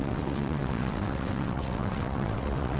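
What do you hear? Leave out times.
Wind roaring on the microphone at highway speed, with the 2020 Yamaha R6's inline-four engine and Akrapovic full exhaust running at a steady cruise underneath.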